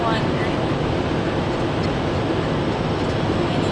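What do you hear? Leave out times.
Steady road, tyre and engine noise heard inside a car cabin while cruising at highway speed.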